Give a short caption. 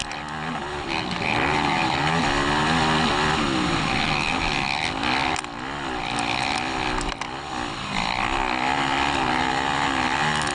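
Motocross dirt bike engine heard from on the bike, revving up and down through the gears as it races, with brief drops where the throttle comes off.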